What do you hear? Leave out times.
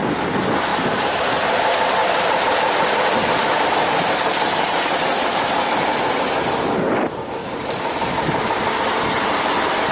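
T-150K wheeled tractor's diesel engine running steadily under load as it pulls a five-bottom mouldboard plough through the soil, with mechanical clatter from the tractor and plough.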